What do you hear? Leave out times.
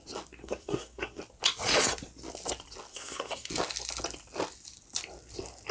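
Close-miked biting and chewing of crispy bone-in fried chicken coated in thick, sticky hot sauce: irregular crunches as the coating breaks, with wet smacking and chewing between bites.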